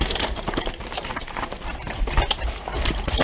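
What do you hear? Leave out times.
Rockrider 540 ST hardtail mountain bike rattling and clattering at speed down a rough dirt trail, a fast irregular stream of knocks from the tyres and frame over roots and stones, with wind rumbling on the camera microphone.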